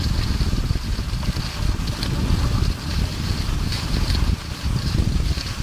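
Wind buffeting the microphone of a skier being towed on skis, a steady low rumble with a faint higher hiss that pulses unevenly.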